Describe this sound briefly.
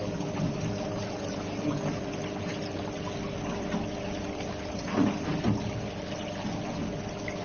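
Water spraying and splashing steadily from the perforated spray pipe of a seaweed washing machine into its tank, over the steady hum of the machine's electric water pump.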